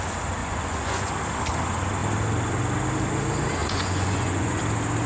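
A motor engine humming steadily, growing louder about halfway through.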